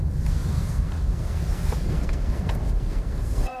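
Steady low rumble of a car's engine and tyres heard from inside the cabin while driving slowly, cutting off suddenly near the end.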